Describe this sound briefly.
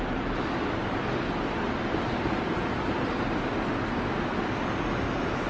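A steady, even rushing background noise that runs without a break, with no speech over it.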